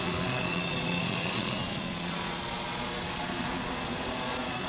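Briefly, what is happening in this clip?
Xaircraft X650 quadcopter in flight: its motors and propellers hum with a steady high whine, the pitch wavering as the motors speed up and slow down.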